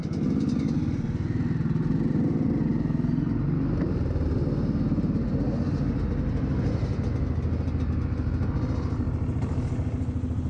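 Dirt bike engine running steadily at low revs close to the microphone while the bike is ridden slowly.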